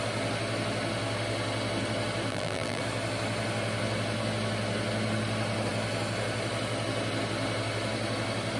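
Surface grinder running, its wheel on a freshly balanced SOPKO hub taking a light test grind across a metal piece as the table traverses: a steady motor hum with an even hiss.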